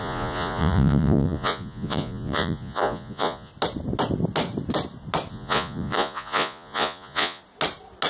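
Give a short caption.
MSK-1 survival knife chopping into a length of softwood held upright on a sawhorse. A few scattered knocks come first.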